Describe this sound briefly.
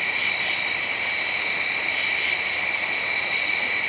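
Night chorus of crickets and other insects: a steady high-pitched trilling at several pitches at once.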